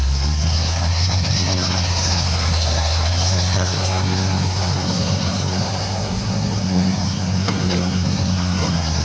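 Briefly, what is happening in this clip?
The engine of a 1961 Bantam T-350 cable excavator runs hard through repeated digging cycles.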